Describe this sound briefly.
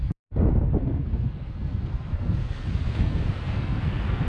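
Wind buffeting the microphone over the wash of sea surf breaking on a sandy beach.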